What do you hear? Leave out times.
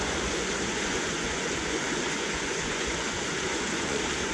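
A small river flowing steadily over shallow riffles, with an even, unbroken rush of water.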